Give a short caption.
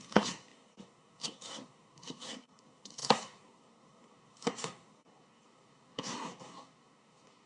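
Chef's knife dicing a red bell pepper on a plastic cutting board.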